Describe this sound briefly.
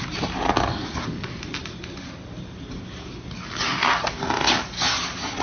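Paper pages of a large illustrated book being handled.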